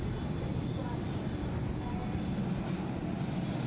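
Motorized retractable roof panel running as it slides, a loud steady rumble.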